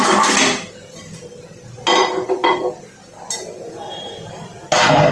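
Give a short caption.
Kitchen dishes and utensils clattering, in three bursts.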